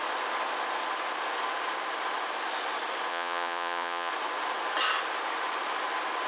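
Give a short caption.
Electric commuter train running along the line, heard from inside at the front.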